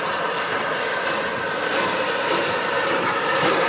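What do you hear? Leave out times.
Steam locomotive 34053 Sir Keith Park, a Southern Railway light pacific, approaching at low speed with a train of coaches: a steady hiss of steam with wheels clicking over rail joints. It grows steadily louder as it nears.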